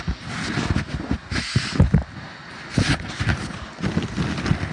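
Handling noise from a phone camera being jostled in the hand: rubbing on the microphone and irregular knocks, the loudest about two seconds in.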